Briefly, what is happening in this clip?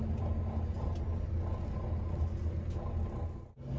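Volvo B9TL double-decker bus under way, heard from inside the lower deck: a steady low drone from its six-cylinder diesel engine mixed with road noise.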